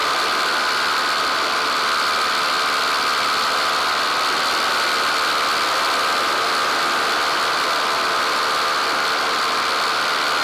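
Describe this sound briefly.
Small aircraft engine and propeller running steadily at constant speed, close to the microphone, with a high droning whine over a rushing hiss.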